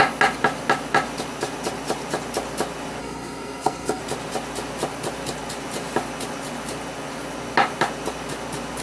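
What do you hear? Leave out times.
Kitchen knife chopping and mincing ginger on a wooden cutting board.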